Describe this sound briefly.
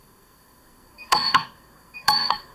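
PUK 3S micro pulse-arc welder firing on an 18ct gold ring, building up gold on its rubover setting and claws.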